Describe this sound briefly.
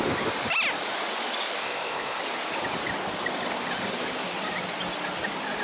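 Steady rushing of creek water.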